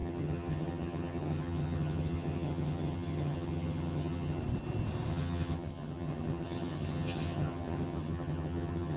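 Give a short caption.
Heavy construction machinery's large engine running with a steady low drone and hum.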